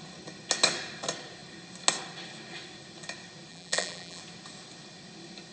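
About six light, sharp clicks and knocks at uneven intervals over a steady low room hum, the loudest about two seconds in.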